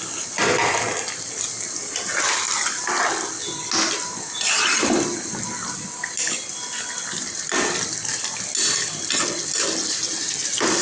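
A metal spatula stirring chicken and potato curry in a black kadai, swishing through the thin sauce with sharp irregular clinks and scrapes against the pan. A low sizzle of the simmering curry runs underneath.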